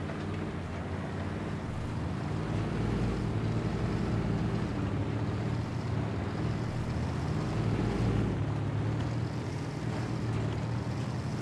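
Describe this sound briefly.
RC scale crawler trucks driving over dirt and rock, with a steady engine-like drone that rises and falls in pitch with the throttle. There are occasional clicks and knocks from the wheels on the ground.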